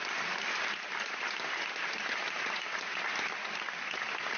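A theatre audience applauding: many hands clapping at once, with some claps close by standing out sharply.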